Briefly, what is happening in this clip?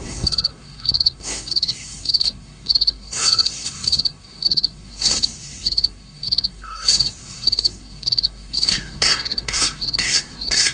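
Crickets chirping.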